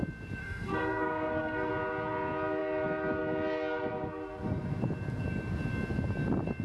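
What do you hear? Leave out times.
Diesel freight locomotive horn sounding the grade-crossing signal, long, long, short, long, over a steady ringing crossing bell. After the last long blast, the diesel locomotives rumble past.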